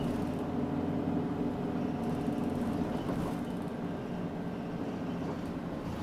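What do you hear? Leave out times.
Mitsubishi Fuso Aero Midi KK-MK27HM midsize non-step bus running between stops, its diesel engine and road noise heard from inside the cabin.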